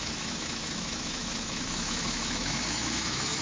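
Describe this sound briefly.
Mercedes-Benz Citaro bus's 7.7-litre diesel engine running steadily.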